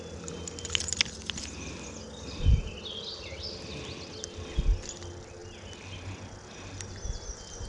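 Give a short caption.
Woodland outdoor ambience: birds chirping and insects over a low steady background.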